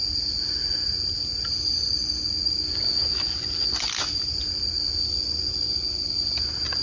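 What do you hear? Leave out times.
Steady high-pitched trilling of a night insect chorus.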